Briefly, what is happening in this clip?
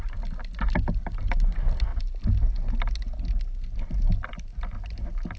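Underwater sound heard through an action camera's waterproof housing: a steady crackle of faint clicks.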